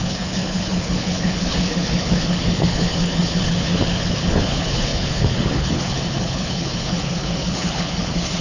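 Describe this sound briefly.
Two diesel-electric freight locomotives running in tandem as they pass, a steady engine drone hauling a train of loaded hopper cars.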